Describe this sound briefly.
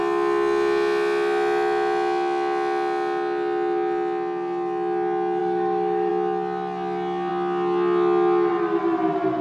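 Federal Signal Thunderbolt 1003 rotating-horn siren sounding a steady full-alert tone. It swells and fades in loudness as the horn turns, and its pitch wavers slightly, which the uploader puts down to the unit being sick.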